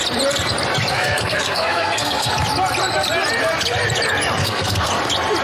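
Live basketball game sound: the ball bouncing on the hardwood court, with players calling out and shoes on the floor. There is a brief dropout just after the start, where the footage cuts.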